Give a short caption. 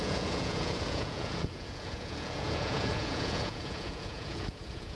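New Standard biplane's engine running, with wind noise rushing through the open cockpit as the plane rolls across a grass field.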